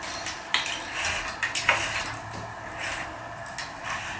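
Racquet string being handled and drawn by hand through the strung mains of a racquetball racquet on a stringing machine: light rustling and rubbing with a few sharp ticks as the string slips past the other strings, the most distinct about a second in and just under two seconds in.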